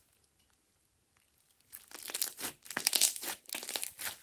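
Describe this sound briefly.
Hands squeezing, stretching and folding a large glossy slime mixed with foam beads and glitter, giving sticky crackling and many sharp pops and clicks.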